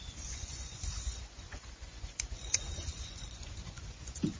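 Wind rumbling on the microphone, with a few faint clicks and a brief high hiss twice.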